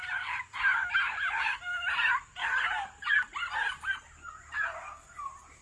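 A pack of small hound dogs yelping and baying together in an excited, overlapping chorus as they chase a rabbit, the calls thinning out near the end.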